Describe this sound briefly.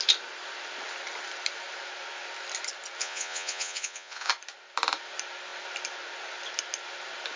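Scattered clinks and taps of a glass bowl and a spatula knocking against a mixing bowl as wet cake batter is poured and scraped into the flour.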